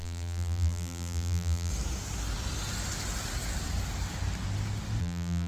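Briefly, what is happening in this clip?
Traffic on a rain-wet city street. A vehicle passes.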